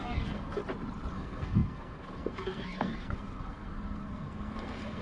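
Wind rumbling on the microphone on an open boat at sea, with a faint steady hum and a few short knocks while an angler fights a fish on a spinning rod.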